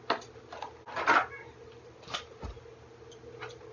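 Cardboard toy box and its plastic packaging being torn open and handled: a series of short scrapes, rustles and clicks, the loudest about a second in. A faint steady electrical hum runs underneath.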